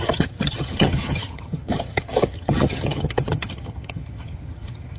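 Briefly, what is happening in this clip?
Gloved hands rummaging through cardboard boxes and plastic bags: crinkling plastic, scraping cardboard and irregular knocks.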